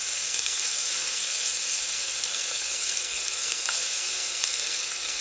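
Sliced onions and green chillies sizzling in hot oil and ghee in a pressure cooker. The sizzle jumps louder at the start as ginger-garlic paste goes into the hot oil, then stays a steady hiss.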